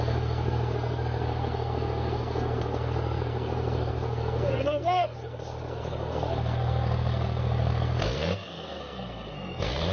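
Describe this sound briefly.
2001 Dodge Ram's 5.9-litre 24-valve Cummins turbo-diesel straight-six idling through a straight pipe with the muffler removed.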